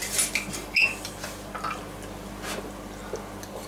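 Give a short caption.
Cutlery clinking and scraping on a plate during a meal: scattered light clicks.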